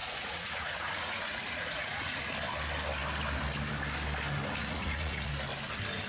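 Steady rush of water running into a koi pond, with a low steady hum joining about three seconds in.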